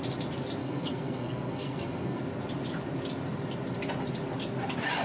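Coated chicken pieces deep-frying in a wok of hot oil: a steady sizzle with many small crackles and pops. There is a short, louder clatter near the end.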